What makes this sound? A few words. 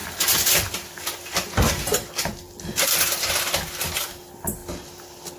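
boiling water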